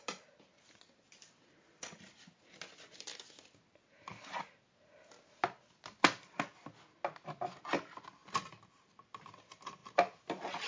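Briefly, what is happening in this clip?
Handling of a manual die-cutting machine and its clear plastic cutting plates with cardstock and a metal circle die: irregular clicks, knocks and paper rustling as the plate sandwich is set up and cranked through the rollers to cut out circles.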